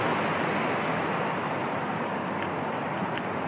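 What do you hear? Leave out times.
Rocky mountain stream rushing over stones: a steady, loud rush of water that cuts in suddenly.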